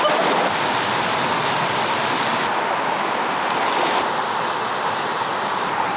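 Stream water flowing in a steady rush, with no distinct splashes.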